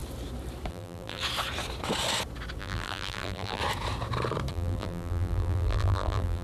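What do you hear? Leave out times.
Thick, heavy pages of a large photobook being turned by hand, one after another.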